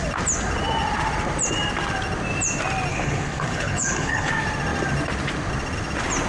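Footsteps on a concrete and stone path, irregular sharp steps about once a second. Behind them a bird repeats a short, high, falling chirp about once a second, with a few faint whistled calls.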